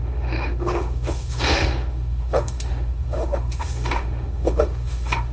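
Gel pen scratching on lined notebook paper as numbers are written by hand, in short irregular strokes, over a steady low hum.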